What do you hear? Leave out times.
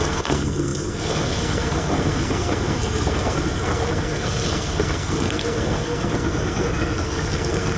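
Water washing along a small boat's hull, a steady noise with a low rumble beneath it and a few short knocks.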